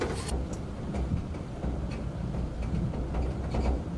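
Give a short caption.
A vehicle moving through floodwater: a steady low rumble, with scattered clicks and knocks.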